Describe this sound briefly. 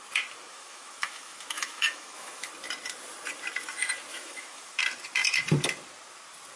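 Phillips screwdriver unscrewing the screws of a mini wood lathe's painted steel cover, with scattered small metallic clicks and scrapes.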